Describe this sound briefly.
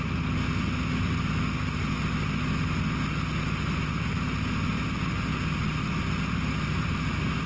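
Remos G3/600 light-sport aircraft's Rotax 912 engine and propeller droning steadily in level cruise, with a strong rush of airflow, heard from a camera mounted outside on the wing.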